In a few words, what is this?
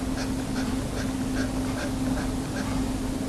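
stylus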